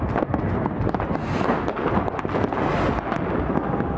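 Many fireworks and firecrackers going off at once: a continuous rattle of bangs and crackles, with sharp single cracks standing out over the steady din.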